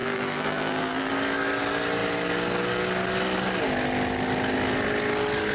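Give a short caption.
V8 street cars accelerating hard at wide-open throttle during a roll race, heard from inside one of the cars.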